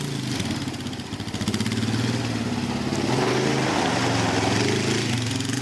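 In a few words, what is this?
ATV engine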